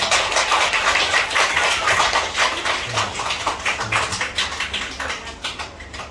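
Congregation applauding: a dense patter of clapping that thins out and dies away after about six seconds, with a couple of last single claps near the end.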